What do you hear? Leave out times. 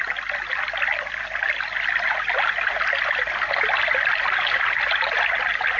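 River water flowing, a steady rush that grows gradually louder.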